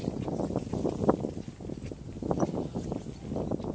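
Irregular scuffs and low knocks of shoes stepping down steep bare granite and hands shifting on the cable handholds, a few a second.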